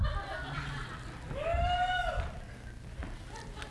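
A low thump, then a short high-pitched vocal sound that rises and falls, over quiet room noise.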